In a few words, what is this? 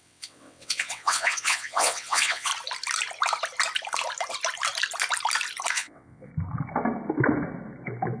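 sink water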